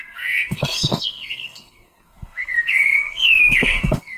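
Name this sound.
bird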